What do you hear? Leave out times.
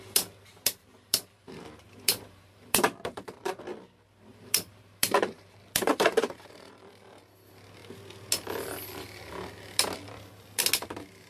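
Infinity Nado spinning tops with metal battle rings clashing in a plastic stadium: sharp clacks at irregular intervals, sometimes in quick clusters, as the tops collide. A low steady hum runs underneath.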